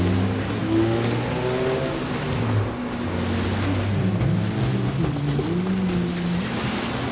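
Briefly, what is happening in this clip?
Several jet ski engines racing at once, their overlapping pitches rising and falling as they rev up and ease off.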